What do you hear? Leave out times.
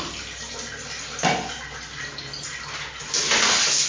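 Water splashing and sloshing from a plastic basin in short irregular bursts.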